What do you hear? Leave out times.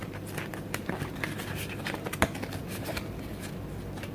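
A stack of Pokémon trading cards handled in the hands, fanned out and shuffled: faint rustling of the card faces sliding over each other, with scattered small clicks from the card edges.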